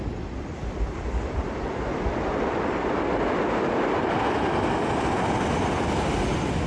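Sea surf breaking and washing ashore, a steady rush that swells about halfway through, with wind rumbling on the microphone.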